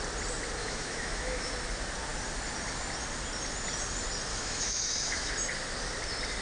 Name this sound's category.
Soundscapes > Nature